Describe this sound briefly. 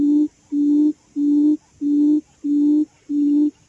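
Recorded quail lure call played through a speaker.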